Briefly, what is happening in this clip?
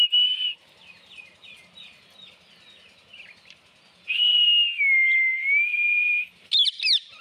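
Indian ringneck parakeets calling loudly in repeated bouts: fast strings of sharp squawks alternate with held whistled notes that dip in pitch.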